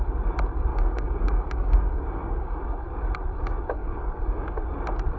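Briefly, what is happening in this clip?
Wind rumbling on the microphone of a camera riding along an asphalt road, over steady tyre and road noise, with frequent small ticks and rattles scattered throughout.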